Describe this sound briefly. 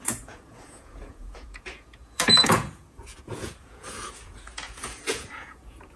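Scattered clicks and knocks from handling an Instant Pot Pro Crisp multicooker at its control panel.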